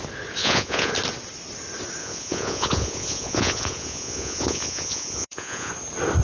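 Insects chirring in a steady, high, even drone, with a few soft crackles and steps of someone pushing through undergrowth. The sound drops out for an instant a little past halfway and returns with the insect drone louder.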